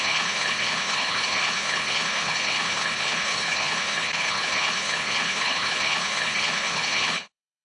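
Steady hiss of white noise, like television static, that starts abruptly and cuts off suddenly shortly before the end.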